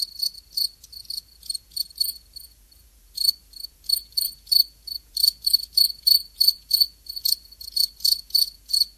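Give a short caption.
Crickets chirping.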